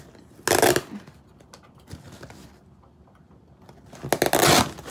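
Packing tape being ripped off a cardboard box in two short, loud tears, one about half a second in and one about four and a half seconds in, with faint rustling and scraping in between.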